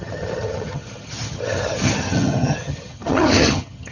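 Soft handling noise, then a short low grunt from a man about halfway through, and a loud short hiss near the end.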